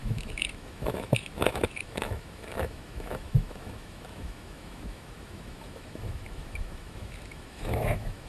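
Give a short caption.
Grass carp crunching corn kernels and cat kibble underwater, the food cracking between their throat teeth.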